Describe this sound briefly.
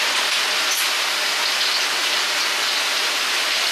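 Stir-frying in a wok: steady sizzling with frequent sharp knocks of the ladle against the wok.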